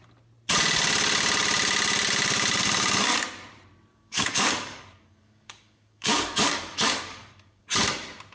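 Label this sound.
impact wrench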